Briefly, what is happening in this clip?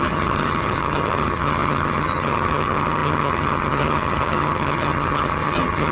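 Caterpillar D8R crawler bulldozer's diesel engine running while its steel tracks clank and clatter as it crawls off a lowboy trailer.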